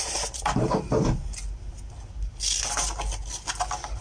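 Dull scissors cutting linen hinge tape, with scattered clicks of the blades and rustles of the tape in two short spells.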